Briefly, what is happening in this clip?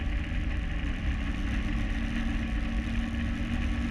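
Ski-Doo Renegade XRS snowmobile engine running steadily while the sled rides along a trail, over a constant low rumble.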